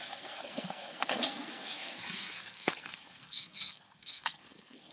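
Seawater splashing and sloshing alongside a boat as a hammerhead shark thrashes at the surface feeding on bait, with a few sharp knocks.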